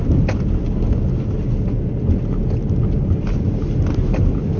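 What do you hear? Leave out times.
Car driving slowly along a bumpy dirt forest track.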